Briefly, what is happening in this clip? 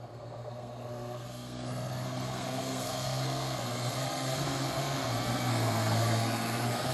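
Allis-Chalmers 210 tractor's turbocharged six-cylinder diesel at full load dragging a weight-transfer pulling sled.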